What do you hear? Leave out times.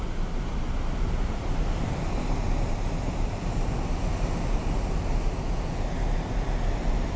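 Steady roar of rain-swollen waterfalls in flood, a loud rushing of falling water that holds even throughout.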